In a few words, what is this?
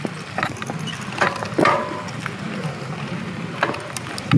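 bicycle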